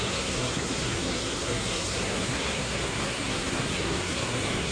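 A wide curtain waterfall pouring into its plunge pool: a steady, even rush of falling water.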